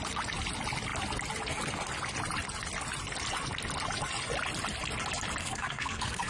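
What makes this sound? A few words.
trickling water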